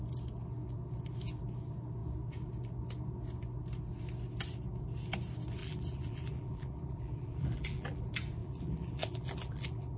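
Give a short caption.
Paper being folded and creased around a cardboard square and pressed down with tape: irregular crinkling, rustling and small sharp clicks and taps, over a steady low hum.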